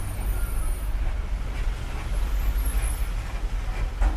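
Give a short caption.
Engine and road noise of a moving goods vehicle, heard from the vehicle as it is driven: a steady low rumble with a few faint knocks.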